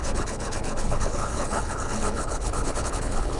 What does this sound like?
Sound effects > Objects / House appliances
OBJWrite-Blue Snowball Microphone Crayon, Writing, Drawing, Scribbling Nicholas Judy TDC
A crayon writing, drawing or scribbling.
Blue-brand, Blue-Snowball, crayon, draw, foley, scribble, write